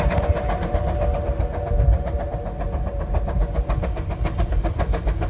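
1930 Baldwin 4-6-2 narrow-gauge steam locomotive working toward the listener, its exhaust beating in quick, even chuffs of about five a second. A steady cluster of tones sounds with the chuffs and fades away about three and a half seconds in, over a low rumble.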